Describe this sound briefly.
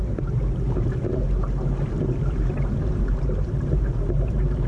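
Water rushing and lapping along a Laser sailing dinghy's hull as it sails under way, over a steady low rumble.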